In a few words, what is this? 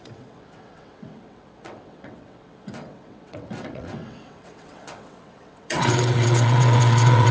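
drill press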